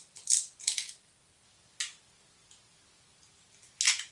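Chicken eggshells being cracked and pulled apart over a small ceramic bowl: a handful of short, sharp cracks and clicks, the loudest right at the start, more in the first second, one about two seconds in and another near the end.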